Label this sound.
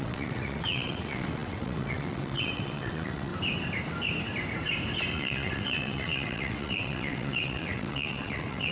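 chirping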